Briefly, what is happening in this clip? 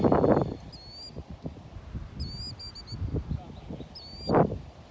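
Gusty wind buffeting the microphone in irregular loud rushes.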